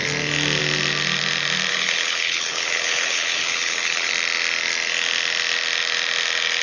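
Electric dog grooming clippers running steadily with a high-pitched buzz as they shave through matted fur.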